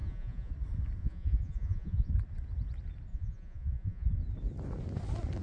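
Wind buffeting the microphone: an uneven low rumble throughout, with a few faint high chirps in the middle.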